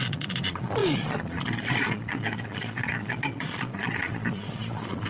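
Ratchet wrench clicking and metal scraping as the bolt of a torsion bar unloading tool is worked on a truck's torsion key, over a steady low hum.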